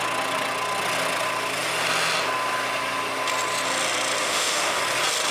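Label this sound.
wood lathe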